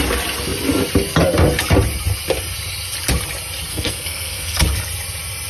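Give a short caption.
Kitchen tap running into a stainless steel pot in the sink, filling it with water over saba bananas, with occasional knocks against the metal.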